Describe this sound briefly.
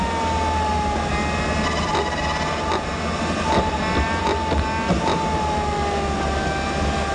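Hyundai Veloster N's turbocharged four-cylinder and road noise heard inside the cabin on the expressway, played back fast-forwarded, so the engine drone sits as a steady high whine that sags slightly in pitch, with scattered short ticks.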